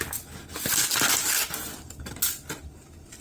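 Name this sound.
foil packet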